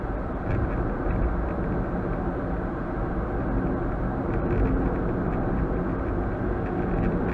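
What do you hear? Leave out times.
Steady road and engine noise of a car being driven, heard from inside the cabin.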